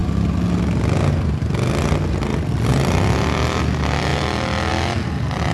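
Several riding lawn mower engines running and revving together, their pitch rising and falling as the mowers push against one another.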